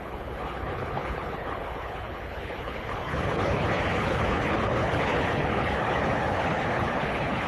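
Ocean surf: waves washing in as a steady rush, swelling louder about halfway through as a wave breaks.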